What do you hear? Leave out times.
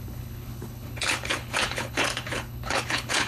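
Hand-twisted wooden grinder mill grinding seasoning onto fish fillets.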